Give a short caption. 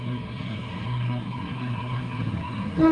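Sydney Trains double-deck electric train moving off.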